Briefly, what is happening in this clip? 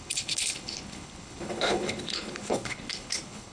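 Small copper 5-cent coins clicking against each other and against the hollow 3D-printed plastic tool as they are picked up and pushed into its top one by one: scattered light clicks.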